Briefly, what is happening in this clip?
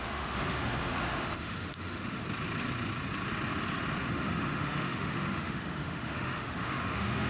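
A flatbed tow truck's engine running amid passing road traffic.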